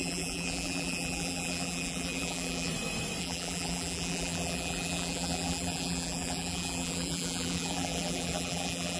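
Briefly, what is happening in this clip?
Steady jet-turbine noise on an airport apron: an even rush with several high, steady whining tones above it.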